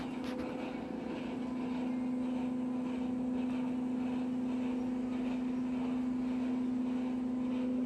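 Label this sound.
power tool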